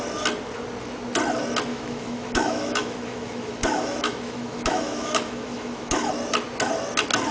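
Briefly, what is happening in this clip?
Rexa electrohydraulic actuator's brushless motor and gear pump running in short pulses as the arm is inched down under control.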